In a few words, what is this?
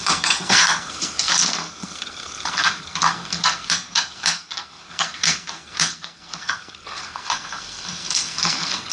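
dog puzzle toy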